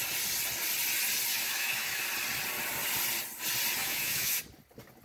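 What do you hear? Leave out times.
Steam hissing steadily from a Merryweather self-contained steam fire pump's boiler.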